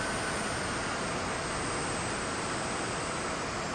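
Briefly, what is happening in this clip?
Model jet's turbine engine heard onboard in flight: a steady high whine over rushing air.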